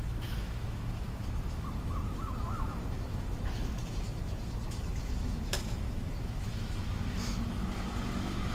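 Outdoor ambience: a steady low rumble, with a few faint bird chirps about one and a half seconds in and a couple of sharp clicks.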